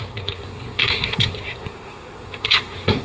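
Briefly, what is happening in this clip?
Small plastic and metal airsoft rifle parts being handled and fitted by hand: irregular sharp clicks and knocks.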